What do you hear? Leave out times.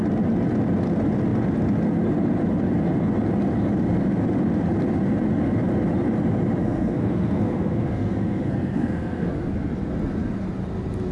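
Airbus A320 cabin noise on the ground after landing: a steady rumble of the engines, airflow and wheels with a low hum.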